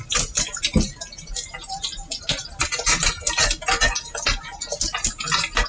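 Wooden chopsticks clicking and scraping against an open metal sardine tin as sardines are picked out: irregular sharp clicks, a few a second.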